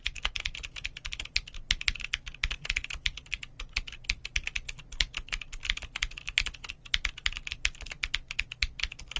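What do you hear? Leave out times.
Continuous fast typing on a GMMK Pro mechanical keyboard with the FlexKit mod, Glorious Raptor switches and Glorious Polychroma polycarbonate keycaps: a dense, unbroken stream of key clacks.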